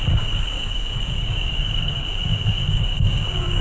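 Steady high-pitched chorus of night insects, with low thumps and rustle from the handheld camera and footsteps in the grass; the loudest knocks come just after the start and about three seconds in.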